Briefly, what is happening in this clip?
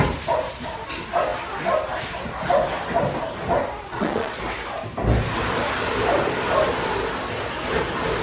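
Five-week-old Australian Shepherd puppies yipping and whining in a run of short, high calls.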